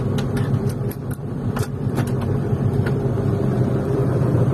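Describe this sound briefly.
Excavator diesel engine idling steadily.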